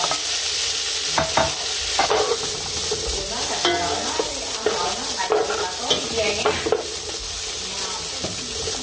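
Pieces of meat sizzling in hot oil in a nonstick frying pan while being stirred with a wooden spatula, which scrapes and taps against the pan many times.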